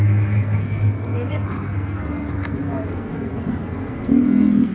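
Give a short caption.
Road traffic: vehicle engines running and passing on a busy road, a steady low engine hum that shifts in pitch as vehicles go by.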